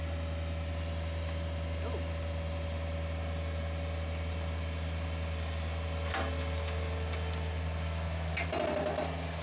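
Hitachi ZX48U mini excavator's diesel engine running steadily at a constant pitch. There is a single sharp knock about six seconds in, then a quick rattle of several knocks near the end.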